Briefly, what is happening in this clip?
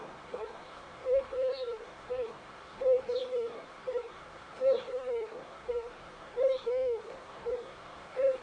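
A dove cooing: a three-note coo.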